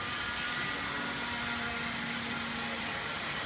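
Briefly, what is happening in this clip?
Steady workshop machinery noise.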